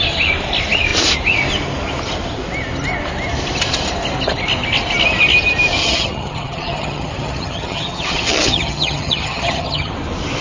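Small birds chirping in the background over a steady outdoor hum, with a couple of short bumps of handling noise, the loudest about eight and a half seconds in.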